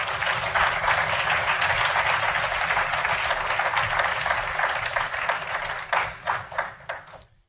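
Audience applauding, breaking into a few separate claps near the end before stopping about seven seconds in.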